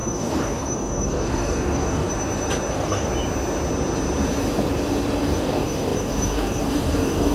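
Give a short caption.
South Western Railway Class 458 electric multiple unit pulling out of the platform. Its traction motors whine in a tone that rises in pitch and grows louder as it picks up speed, over the rumble of the wheels on the rails.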